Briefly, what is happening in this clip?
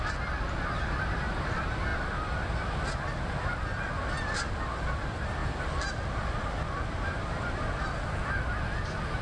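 A large flock of geese honking continuously, many calls overlapping into a steady clamour, over a steady low rumble.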